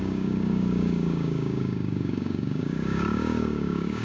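Motorcycle engine labouring under load as the bike climbs a steep, loose dirt slope, its revs rising and falling.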